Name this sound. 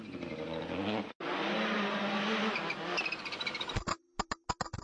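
car engine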